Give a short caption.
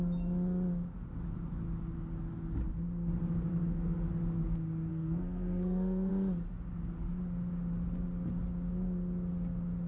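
Kia Stinger GT's twin-turbo V6 engine and exhaust heard from inside the cabin while driving: a steady drone at cruising speed.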